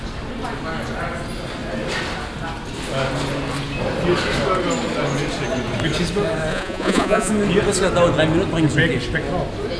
Düsseldorf, Konrad-Adenauer Platz, amerikanischer Schnellimbiss - düsseldorf, konrad-adenauer platz, amerikanischer schnellimbiss
Schnellimbiss Atmo am frühen Abend, mtv bBeschallung, Bestellungen, Tablett sortieren, Türen schlagen
soundmap nrw: social ambiences/ listen to the people - in & outdoor nearfield recordings